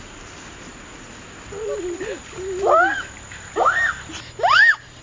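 Steady rushing noise, then from about two seconds in wavering calls, followed by a run of loud cries that each rise and fall in pitch, about one a second.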